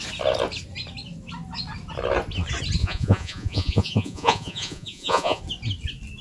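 Mother hen clucking in a few low calls while her chicks keep up a constant high peeping around her.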